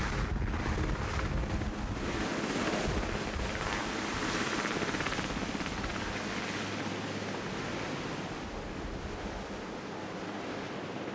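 Sikorsky VH-3 Sea King helicopter (Marine One) lifting off and climbing away, rotors and turbines running, with rotor wash buffeting the microphone at first. The sound gradually fades as it gains height and distance.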